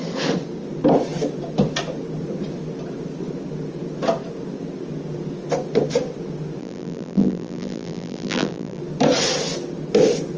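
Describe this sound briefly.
Steel drywall knife scraping and clacking in short strokes as joint compound is loaded and spread on wallboard joints, about a dozen sharp scrapes and knocks over a steady low hum.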